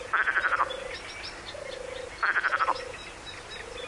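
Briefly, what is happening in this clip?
Perez's frog (Pelophylax perezi) calling.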